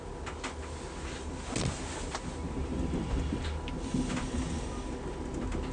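Steady low rumble of a passenger train car rolling along the track, heard from inside, with one sharp bang a little under one and a half seconds in and a few faint clicks and ticks.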